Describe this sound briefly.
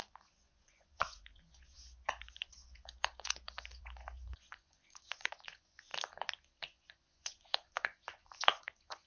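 Slick, lubricated hands massaging a mannequin head's face, making a stream of irregular wet, sticky clicks and squelches as the palms and fingers press, slide and lift off.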